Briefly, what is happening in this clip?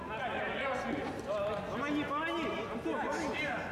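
Men's voices calling out during a small-sided football game.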